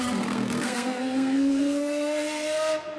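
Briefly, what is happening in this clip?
Ferrari FXX Evoluzione's 6.3-litre V12 engine running hard on track, its pitch falling and rising several times as the car slows and accelerates.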